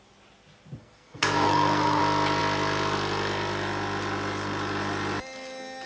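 An electric motor switched on suddenly a little under one and a half seconds in. It runs at one steady pitch with a strong low hum and cuts off abruptly near the end. A faint click comes about half a second in.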